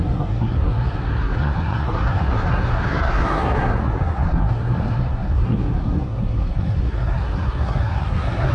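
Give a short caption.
Wind rumbling over a bicycle-mounted camera's microphone while riding.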